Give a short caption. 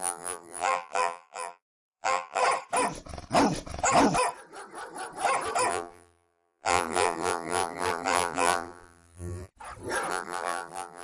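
Dogs in a fight.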